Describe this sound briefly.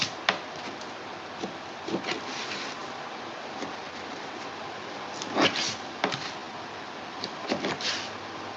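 A hot knife being worked through foam board along a printed cutout's edge: short, faint scrapes and rustles of the tip and the board against a cutting mat, over steady low hiss.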